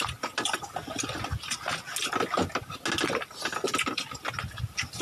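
Irregular light clicks and clatter of plastic dishes and containers handled as men eat with their hands.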